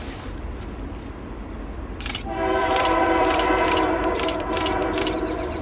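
Locomotive air horn sounding a single sustained chord, starting about two and a half seconds in and held for about three seconds, with a run of sharp clicks alongside it.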